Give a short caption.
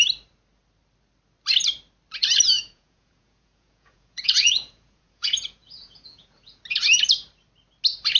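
Female European goldfinch in breeding condition calling.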